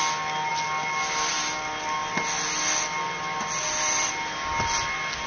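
Water spray from a toy lawn sprinkler fed by a garden hose, hissing in regular bursts about once a second.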